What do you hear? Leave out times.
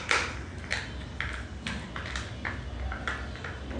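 Small plastic capsule-toy pieces being handled and fitted together by hand.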